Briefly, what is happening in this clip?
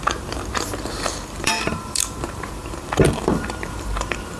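Close-miked chewing and mouth sounds of someone eating creamy pasta shells, with many short sharp clicks scattered through, as the fork works the pan.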